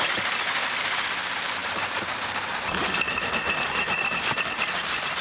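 Electric snow racer running on ice: its 15 kW brushless motor drives a back wheel studded with 240 screws, making a steady, loud, harsh hiss as the wheel grinds over the ice. A high whine comes in for about a second midway.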